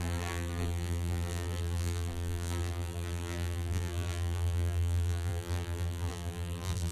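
Steady low hum of a running motor, with a few sharp clicks near the end.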